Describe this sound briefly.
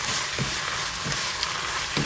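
Ham and vegetables sizzling in oil in a wok-style frying pan while being turned with a wooden spatula, with a few light knocks and scrapes of the spatula against the pan.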